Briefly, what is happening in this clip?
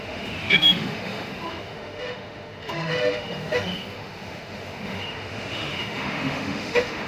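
Occasional sharp clicks and taps of a screwdriver and screws against the laptop's metal drive bay as a 2.5-inch SATA SSD is screwed in.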